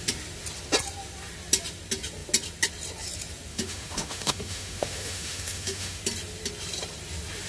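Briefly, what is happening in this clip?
Food sizzling as it fries in a pan and is stirred with a metal spoon, which clinks and scrapes against the pan in quick, irregular knocks for most of the time.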